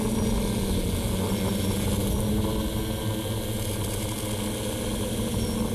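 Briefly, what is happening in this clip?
Multirotor drone's electric motors and propellers whirring steadily in flight, the pitch drifting up and down as the motors change speed.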